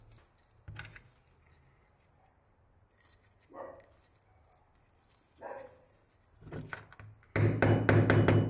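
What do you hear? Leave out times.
Small hand tools working an old WW2-era Japanese lighter.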